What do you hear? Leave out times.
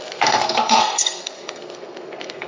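Aluminium foil crinkling and rustling as a foil packet is handled and opened, with scattered clicks and clinks.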